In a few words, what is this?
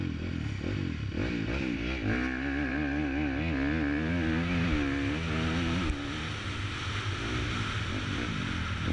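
motorcycle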